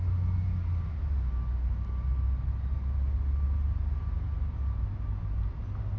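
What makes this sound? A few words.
traffic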